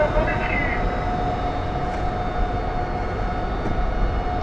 Tupého, Bratislava, Slovakia - Night activity in train yard Bratislava - hlavné
Night activity in train yard Bratislava - hlavné: railway worker with radio stanidng and waiting at rail switches; a train stops, honks the horn and pushes the carriages back, all the commands for the engine engineer can be heard through the radio of the railway worker; commands via station loudspeaker; the worker turns the rail switches; single engine comes and returns back.
Bratislava, Bratislavský kraj, Slovensko, 24 March 2016